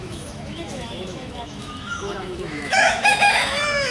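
A rooster crowing once, loud, starting about three seconds in, over faint distant voices.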